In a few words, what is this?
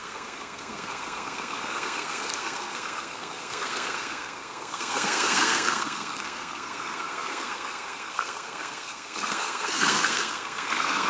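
ocean waves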